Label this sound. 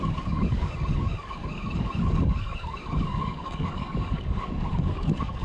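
wind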